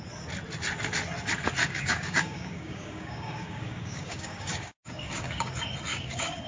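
Papaya being grated on a handheld metal grater into a steel plate: a run of quick rasping strokes in the first couple of seconds, then softer strokes. The sound drops out for an instant about five seconds in.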